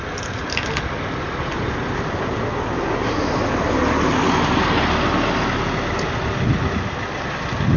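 A road vehicle drives past close by. Its noise swells to a peak about four to five seconds in and then fades away.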